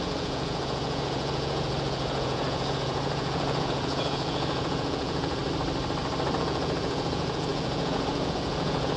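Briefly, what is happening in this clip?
Robinson R44 helicopter's piston engine and rotors running steadily as it hover-taxis at walking pace, heard from inside the cockpit as an even, unchanging low drone and hum.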